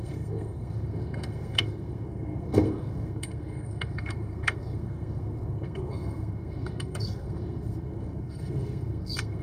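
Scattered metal clicks and taps of a wrench turning the bolts of a seal installer at the rear of a Caterpillar C15 engine, pressing the rear crankshaft seal into its housing, over a steady low hum.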